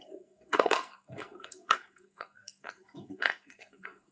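Chhota Bheem brand slate pencils being bitten and chewed close to the microphone: sharp crunches, loudest about a second in and again about three and a half seconds in, with smaller crunches between.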